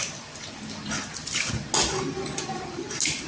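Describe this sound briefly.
Eating at close range.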